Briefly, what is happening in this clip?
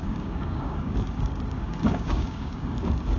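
Road and engine noise of a moving car heard from inside the cabin: a steady low rumble.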